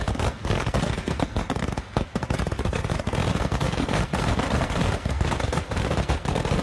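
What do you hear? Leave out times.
Fireworks display with aerial shells and crackers going off. Rapid crackling reports come first.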